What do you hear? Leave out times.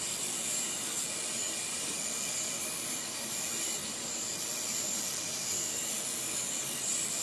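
CNC knife cutting machine running as its cutting head cuts leather.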